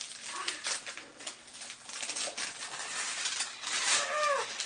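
Wrapping paper being torn and crinkled off a gift box in a series of short rips. A brief voice sound with falling pitch comes about four seconds in.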